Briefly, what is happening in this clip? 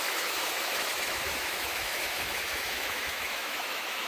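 Muddy flash-flood water rushing over stones in a wadi: a steady rushing noise.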